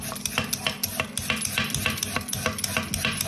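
Handheld vegetable peeler shaving thin ribbons off a carrot held against a wooden cutting board: short, quick scraping strokes, about four a second.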